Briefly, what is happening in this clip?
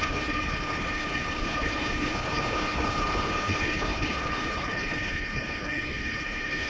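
A Top Gun Stratos RC plane's electric motor and propeller whining, heard from the camera on board.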